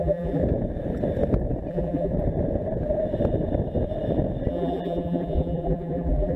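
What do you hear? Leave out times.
Wind and road noise on a bicycle-mounted camera's microphone while riding: a steady rumbling hiss with a faint wavering hum.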